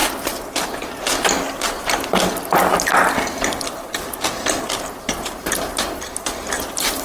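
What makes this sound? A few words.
crispy food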